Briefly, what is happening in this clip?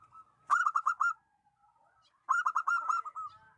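Zebra doves (perkutut) cooing in overlapping phrases, with four loud rolling notes standing out.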